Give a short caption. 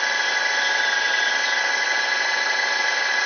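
Metal lathe running with a steady whine of several constant pitches while a carbide-tipped tool on a ball turning attachment takes light cuts on a brass ball, with a few faint ticks.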